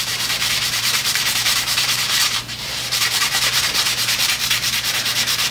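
Green Scotch-Brite pad scrubbed in quick back-and-forth strokes along an oil-finished wooden saw handle, a steady raspy hiss with a brief let-up about two and a half seconds in. It is buffing off the raised grain whiskers from a cured boiled linseed oil coat without removing the finish.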